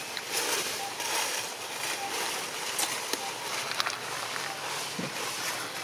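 Outdoor ambience: a steady hiss with a few sharp clicks and soft rustles scattered through it.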